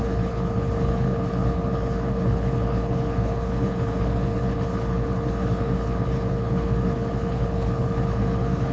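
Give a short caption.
Steady machine hum with a constant mid-pitched tone over a low drone, unchanging throughout.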